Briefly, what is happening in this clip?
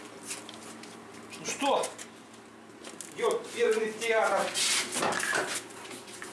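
Starter motor cranking the Mitsubishi Chariot's newly fitted engine on its first start attempt.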